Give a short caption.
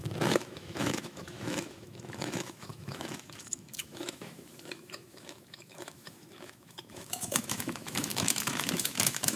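Crisp rolled tortilla chips (Takis) being bitten and chewed with an irregular crackling crunch, coming in bursts through the stretch. Now and then the chip bag rustles.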